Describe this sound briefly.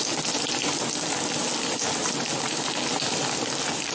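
Tortilla pizza crust frying in butter in a hot stainless steel frying pan: a steady sizzle with a scatter of small crackles.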